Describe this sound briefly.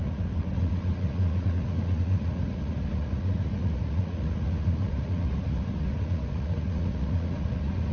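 Steady low electric hum, as of a kitchen exhaust fan or motor, running without change. Over it come a few faint pops from battered cabbage pakoras frying in hot oil.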